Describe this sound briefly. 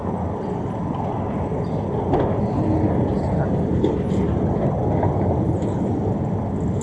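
Steady low rumble of a long escalator running.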